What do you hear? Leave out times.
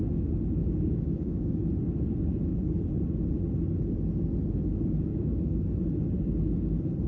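Boeing 737 jet engines and airframe heard from inside the cabin while the airliner taxis: a steady low rumble that holds the same level throughout.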